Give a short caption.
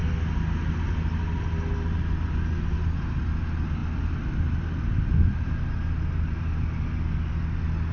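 City road traffic noise: a steady low drone of vehicle engines under a continuous hiss of passing traffic.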